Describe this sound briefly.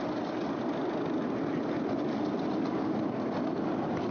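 A 10¼-inch gauge miniature railway train running steadily, heard from an open passenger carriage: a continuous rolling rumble of the wheels on the track with occasional light clicks.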